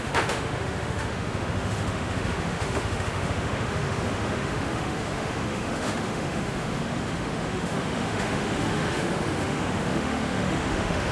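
Steady city road-traffic noise with a low rumble, with two short sharp knocks about a second apart near the start.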